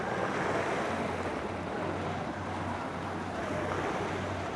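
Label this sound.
boat engine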